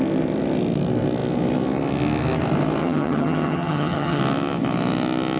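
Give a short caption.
Small road-race motorcycle engine revving hard around a tight circuit. Its pitch climbs and drops over and over as the rider accelerates, shifts and brakes.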